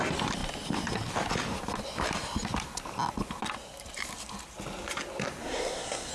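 Irregular crunching clicks and knocks, several a second, varying in loudness.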